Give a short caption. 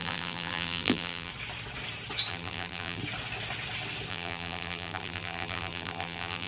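Kitchen knife chopping a red onion on an end-grain wooden chopping board in quick runs of rapid taps, over the steady sizzle of a pork leg deep-frying in oil.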